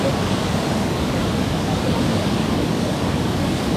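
Steady, loud rushing noise with no breaks, heaviest in the low end: the open-air noise of wind and surf at a seaside site.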